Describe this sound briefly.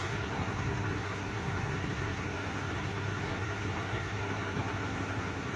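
Mini excavator's diesel engine running steadily as its arm lifts a cement mixer down off a flatbed truck.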